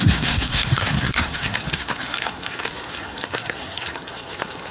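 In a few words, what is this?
running water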